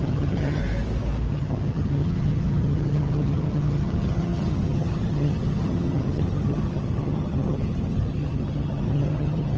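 Cars driving over snow: a steady low engine hum under rushing wind and tyre noise, the hum swelling twice.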